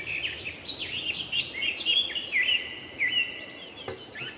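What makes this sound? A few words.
bird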